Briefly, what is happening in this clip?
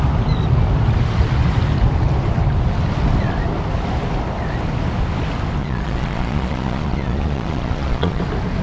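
Wind buffeting the microphone over small waves lapping on a sandy shore, with a few faint high chirps now and then.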